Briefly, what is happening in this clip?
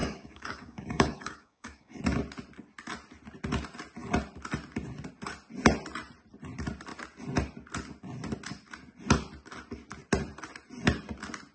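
GAN Megaminx being turned one-handed, its plastic faces clicking and clacking in a rapid, irregular run of taps.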